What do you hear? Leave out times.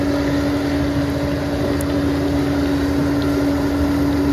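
Liebherr PR 746 crawler dozer working.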